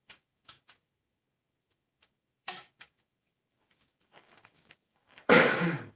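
Handling noise from an archer's release aid at the bowstring: a few light clicks, one sharper click near the middle, and a flurry of small ticks. About half a second before the end comes the loudest sound, a half-second rasp as the release's wrist strap is fastened.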